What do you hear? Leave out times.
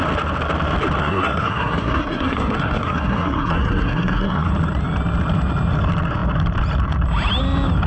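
Icon A5 model airplane's motor and propeller heard from the plane itself: a steady pitched drone that steps with the throttle.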